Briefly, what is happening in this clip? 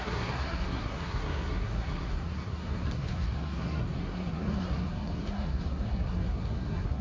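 John Deere 7810 tractor's six-cylinder diesel engine running steadily under load, pulling a 6 m spring-tine cultivator.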